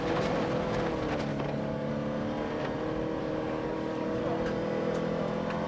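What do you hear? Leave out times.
Volvo 240 rally car's engine running hard under load, heard from inside the cabin on a gravel stage.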